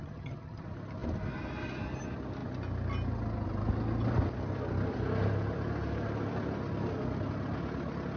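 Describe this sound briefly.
Kubota M6240 tractor's four-cylinder diesel engine running steadily under ploughing load while its disc plough cuts through dry soil and stubble.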